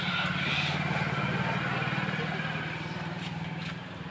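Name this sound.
engine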